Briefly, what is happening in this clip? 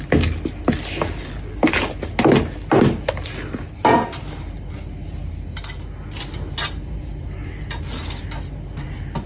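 A utensil stirring poppy seeds into thick cake batter by hand in a mixing bowl, with scraping and irregular knocks against the bowl.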